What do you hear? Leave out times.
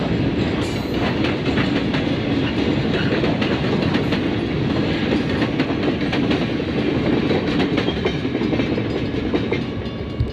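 Conrail diesel locomotive's air horn sounding.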